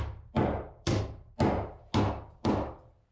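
Hammer driving nails into a rough-cut wooden floorboard: seven steady blows about two a second, each a sharp knock with a short ring, stopping a little after two and a half seconds in.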